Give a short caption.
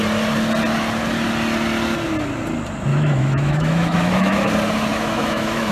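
Nissan GU Patrol's RD28 turbo-diesel straight-six, under load in a mud hole, revving up repeatedly.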